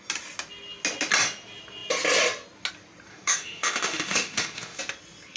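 Spatula scraping and knocking against a pressure cooker pot, then the cooker's lid being set on and closed with a quick run of metallic clanks.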